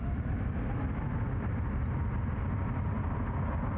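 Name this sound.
jet engine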